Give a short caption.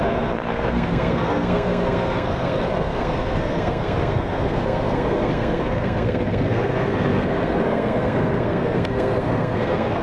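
Military transport helicopter of the Mil Mi-8/Mi-17 type flying past, its rotor and turbine noise running steadily and loudly.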